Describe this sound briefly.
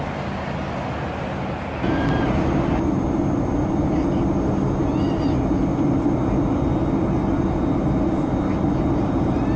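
Steady cabin roar of a Boeing 737-900ER in cruise, its CFM56 jet engines and the airflow heard from inside the cabin.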